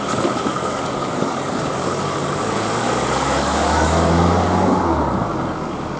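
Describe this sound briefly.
Cars driving over a railway level crossing.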